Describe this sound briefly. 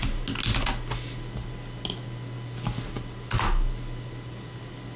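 Typing on a computer keyboard: irregular key clicks in short runs with pauses between, a few strokes louder than the rest.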